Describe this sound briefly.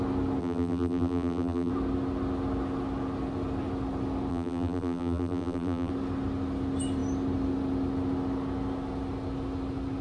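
Low, steady rumble of a distant SpaceX Falcon 9 rocket climbing after launch, under a constant mechanical hum.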